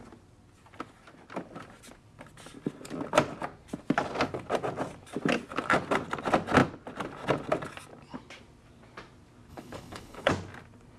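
Plastic dash trim panel of a Honda Gold Wing being pressed and worked back into place by hand: an irregular run of clicks, knocks and rattles, with a loud click a little over nine and a half seconds in.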